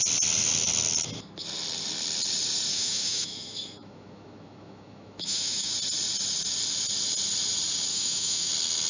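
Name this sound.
laser welder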